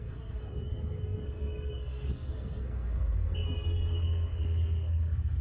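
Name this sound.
vehicle horn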